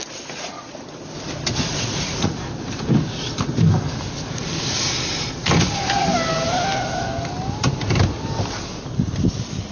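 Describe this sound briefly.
Car on Kumho all-weather tires driving through deep snow, heard from inside the cabin.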